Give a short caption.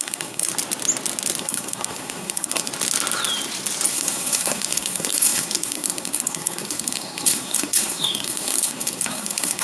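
Campfire crackling with frequent small, irregular pops.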